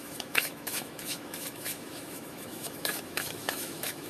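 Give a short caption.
A deck of oracle cards being shuffled by hand.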